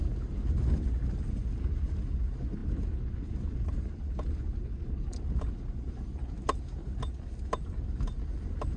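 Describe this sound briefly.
Vehicle driving slowly over a rough, potholed dirt road: a steady low rumble of engine and tyres, with scattered sharp clicks and knocks.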